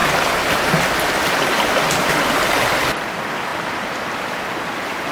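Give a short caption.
A shallow river running over stones, a steady rush of water.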